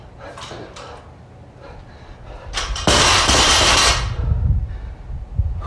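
A 135 lb barbell loaded with rubber bumper plates dropped onto rubber floor mats after a squat clean. One loud crash about three seconds in, followed by about a second of the plates bouncing and rattling.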